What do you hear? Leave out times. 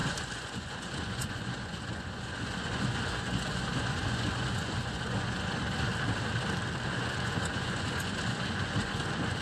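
Torrential rain hitting the roof and windscreen of a moving car, heard from inside the cabin: a steady, dense rush of drops with the car's low running noise beneath.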